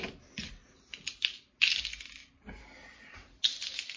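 Light knocks, taps and scrapes of a kitchen knife and bars of cold process soap against a tabletop as the bars are trimmed and handled, with louder knocks about two seconds in and near the end.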